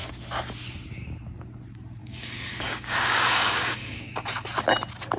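Small clicks and taps of chrome sockets being handled and set back into a foam tool tray, with a sharp click a little before the end. A rush of noise lasts about a second around the middle, and a low steady hum runs underneath.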